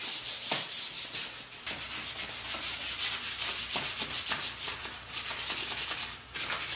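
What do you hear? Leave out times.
Hand sanding a wooden gate frame with sandpaper.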